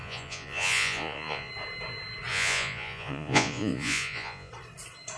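Soft rustling and handling sounds with a sharp click about three and a half seconds in, from hands working the battery pack and its wire connector inside an opened portable DVD player.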